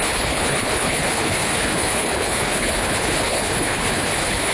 Sanxia District, New Taipei City - Stream